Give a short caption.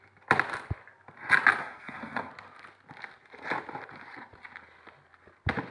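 Packaging being torn open and handled: irregular crinkling and rustling of plastic and tape, with sharp crackles.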